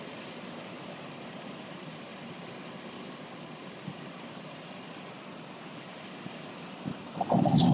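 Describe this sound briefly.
Steady hum and hiss of a vehicle cabin. A brief louder sound.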